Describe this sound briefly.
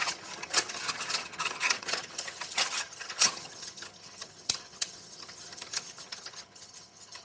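Crinkling and rustling of a plastic MRE flameless ration heater bag and a foil food pouch being worked into it, a tight fit.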